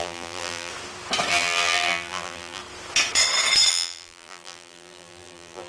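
Breaker bar and socket being handled and pulled off the crankshaft pulley bolt: a loud scraping rustle about one and a half seconds in, then sharp metal clinks with a brief metallic ring around three to four seconds in.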